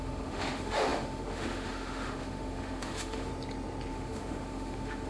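A person quietly chewing a mouthful of slow-cooked beef stroganoff, with a few faint mouth sounds over a steady low electrical hum.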